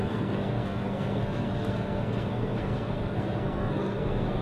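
A steady low mechanical hum, unchanging in level, with a few faint clicks over it.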